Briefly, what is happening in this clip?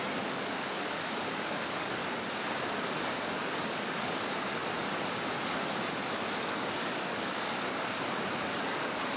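Crystal Rapid on the Colorado River, a large whitewater rapid, rushing loudly and steadily as its big waves break, with no let-up.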